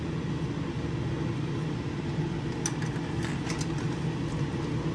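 Spray booth exhaust fan running with a steady hum, with a few faint clicks about three seconds in.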